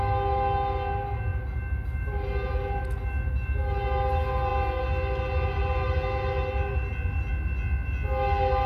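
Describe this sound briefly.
Freight locomotive air horn sounding a chord in a series of long and short blasts as the train approaches grade crossings, over a steady low rumble.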